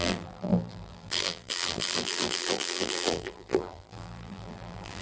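Cordless drill running in short bursts. A steady run stops just after the start, then comes a row of about six quick pulses, roughly three a second, about one and a half seconds in.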